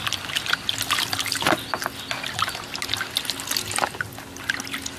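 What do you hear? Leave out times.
Hands washing sliced sesbania flowers in a basin of water: irregular sloshing and splashing, with water trickling off as handfuls are lifted out.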